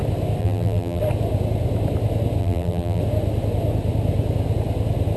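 ATV engine idling steadily, heard close from a camera mounted on the quad.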